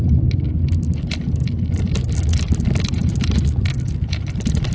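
Car driving, heard from inside the cabin: a steady low rumble of engine and road noise, with irregular small clicks and rattles over it.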